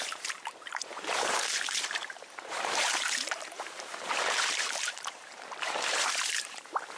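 Wading through shallow water in waders, each stride sloshing and splashing, about six strides at an unhurried pace.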